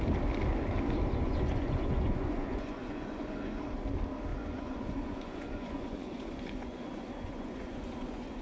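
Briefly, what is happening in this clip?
Riding an electric mountain bike: wind buffeting the handlebar-mounted microphone and tyres rolling on the road, with a faint steady whine of the drive.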